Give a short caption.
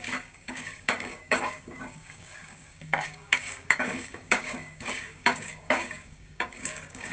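Wooden spatula stirring peanuts as they roast in hot oil in a nonstick frying pan: repeated scraping and clattering strokes, with a couple of short pauses, over a light sizzle.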